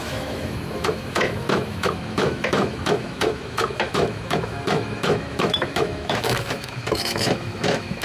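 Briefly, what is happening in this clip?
Pestle pounding in a mortar.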